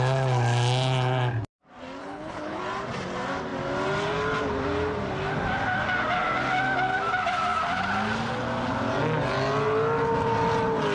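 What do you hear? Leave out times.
Drift cars at speed: engines revving up and down again and again with tires squealing and skidding.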